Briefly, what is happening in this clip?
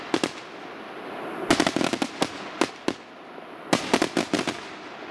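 Aerial fireworks display: shells bursting in rapid volleys of sharp bangs, packed close together, with a couple of brief lulls between salvos.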